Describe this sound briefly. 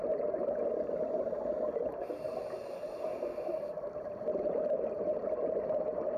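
Underwater sound of scuba breathing through a regulator.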